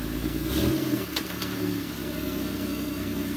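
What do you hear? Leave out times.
Toyota 4Runner rock crawler's engine revving up and easing off again and again as it climbs over rocks, with a few sharp knocks along the way.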